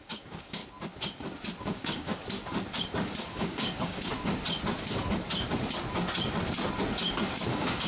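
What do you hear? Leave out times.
GWR 2-6-2 Prairie tank locomotive 5521 running under steam with a steady, rapid beat, along with its train's wheels clattering on the track, as heard from a carriage just behind.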